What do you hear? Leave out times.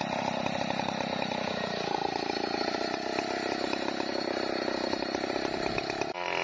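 Chainsaw running at high revs as it cuts through felled sengon trunks and branches. The engine pitch sinks and climbs again several times as the cuts go on.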